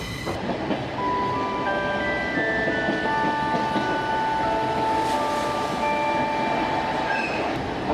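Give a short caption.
A diesel railcar running along the line.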